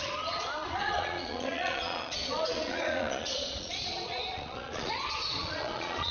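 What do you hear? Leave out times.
Basketball game in a gym: a ball bouncing and thudding on the court, with players and spectators talking and calling out throughout, all echoing in the large hall.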